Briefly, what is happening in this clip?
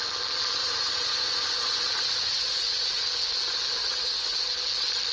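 Steady rush of wind and engine noise in a flex-wing microlight gliding down with its engine throttled back for a simulated engine failure.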